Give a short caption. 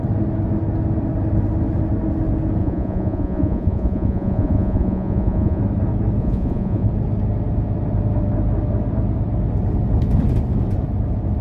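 Mercedes-Benz O530 Citaro Facelift city bus under way, heard from the passenger compartment: a steady engine drone with tyre and road noise, its engine tones fading and coming back now and then.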